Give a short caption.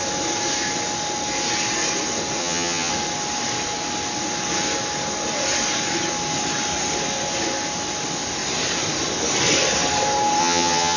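Palm oil screw presses running: a steady, loud machine noise over a constant hiss.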